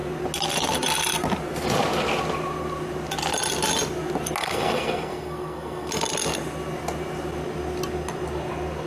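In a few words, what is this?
ice cubes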